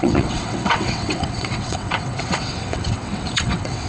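A bite into a crisp, well-cooked grilled tortilla quesadilla and close-up chewing, with irregular sharp crunchy clicks every half second or so.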